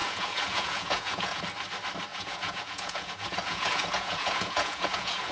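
Jiffy Pop foil pan being shaken fast over a stovetop burner: a steady scraping rattle with hot oil sizzling inside. A few sharp clicks stand out as the first kernels begin to pop.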